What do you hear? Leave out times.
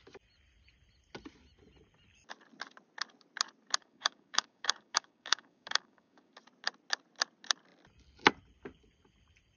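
Kitchen knife chopping an onion on a cutting board.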